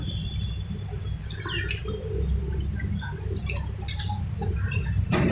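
Small birds chirp now and then over a steady low hum, with faint wet sloshing as a hand squeezes cooked tomatoes in a bowl of water. A louder rustling noise comes near the end.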